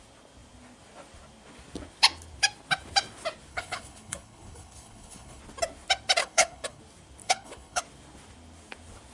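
The squeaker inside an Outward Hound Tiger Seamz Alligator plush dog toy, squeaking as a dog bites down on it: two runs of short squeaks, about eight each, the first starting about two seconds in and the second about six seconds in.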